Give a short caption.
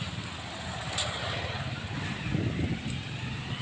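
Street traffic: a motor vehicle's steady engine hum fading away as it moves off.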